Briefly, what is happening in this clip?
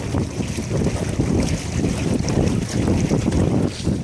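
Wind buffeting the microphone in an uneven, gusting rumble on a small aluminium boat under way, with water rushing along the hull.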